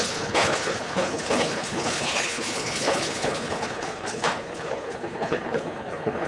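New Year's Eve fireworks: firecrackers banging and crackling over and over at uneven intervals, with louder bangs about half a second in and about four and a half seconds in. Heard from inside a stationary tram's driver's cab.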